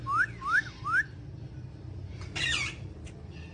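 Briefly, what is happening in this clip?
Rose-ringed parakeets calling.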